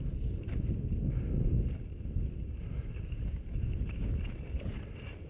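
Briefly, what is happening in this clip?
Wind buffeting a helmet-mounted camera's microphone during a downhill run on a groomed snow slope, with the hiss and scrape of sliding on snow.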